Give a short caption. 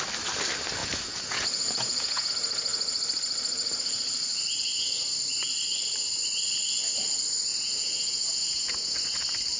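Rainforest ambience.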